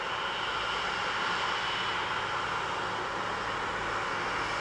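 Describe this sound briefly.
Boeing 777-200ER's twin jet engines running at taxi power as the airliner taxis past: a steady rushing noise with a thin high whine over it.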